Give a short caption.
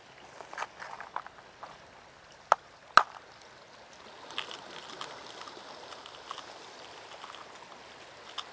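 A faint steady wash of calm sea water, with scattered sharp clicks and knocks.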